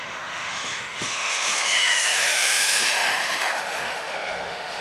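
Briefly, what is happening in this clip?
Radio-controlled model jet flying, its engine a loud, steady rush and whine whose pitch sweeps up and down as it passes.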